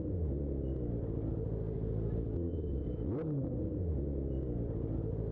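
Motorcycle engine running while riding. Its pitch falls shortly after the start, then dips and climbs again near the middle as the throttle is eased and reopened. The sound cuts off abruptly just before the end.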